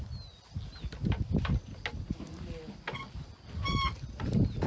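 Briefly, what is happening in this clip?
Wild animal calls.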